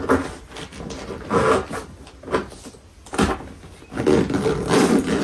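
A fabric toiletry bag being handled and zipped, with rubbing and scraping, and one sharp knock a little past halfway.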